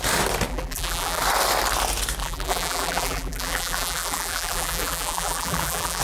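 Small plastic bags of diamond-painting drills crinkling in irregular bursts as hands gather them up and tuck them into a larger clear plastic bag.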